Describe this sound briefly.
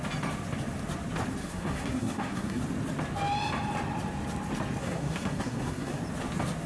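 A train rolling along its track with a steady rumble and the clickety-clack of wheels over rail joints.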